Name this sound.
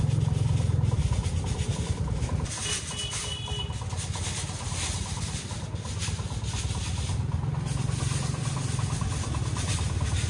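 diesel engine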